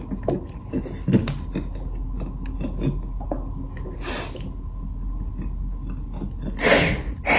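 Eating sounds at close range: chewing and spoons clicking against plastic ice cream cups. A short breathy burst about four seconds in and two stronger ones about seven seconds in, the sounds of stifled laughter.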